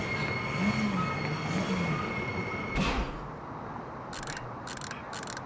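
A San Francisco cable car rolling on its rails, with a steady high wheel squeal over the rumble. About three seconds in, the squeal stops with a sudden thump, followed by a few short hissing rustles.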